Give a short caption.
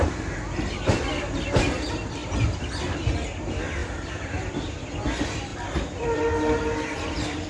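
Passenger train coaches rolling away, wheels clacking over rail joints and the rumble fading as the train recedes.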